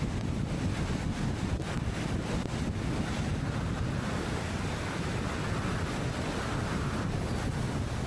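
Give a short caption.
Wind buffeting a helmet-mounted camera's microphone on a fast ski run, with the hiss of skis sliding and carving on snow.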